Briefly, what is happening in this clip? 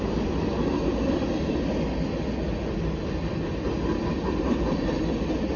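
Covered hopper cars of a freight train rolling past: a continuous rumble and clatter of steel wheels on the rails, swelling and easing a little as the cars go by.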